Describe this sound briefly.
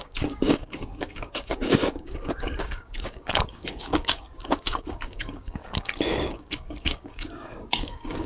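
Close-miked slurping and chewing of spicy instant noodles: wet mouth clicks throughout, with repeated louder slurps.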